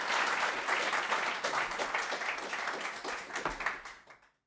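Audience applauding, the clapping thinning out and fading to silence about four and a half seconds in.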